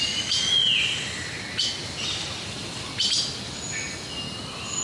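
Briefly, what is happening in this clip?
Wild songbirds calling.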